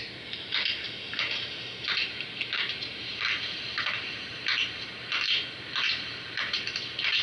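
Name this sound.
tapping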